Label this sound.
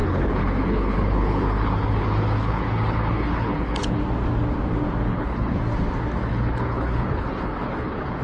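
traffic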